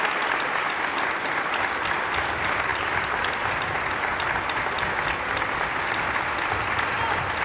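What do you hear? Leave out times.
Audience and orchestra applauding steadily.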